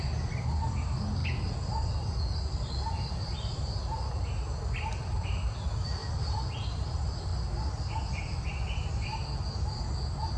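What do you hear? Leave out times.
Steady trilling of insects such as crickets in the background, pulsing without a break.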